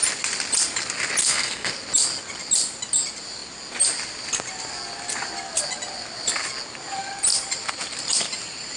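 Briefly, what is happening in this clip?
Marmosets calling.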